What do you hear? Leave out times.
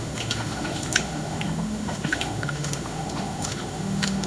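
Close-up eating sounds: people chewing and slurping carbonara spaghetti, with many short wet mouth clicks scattered throughout, over a faint steady hum.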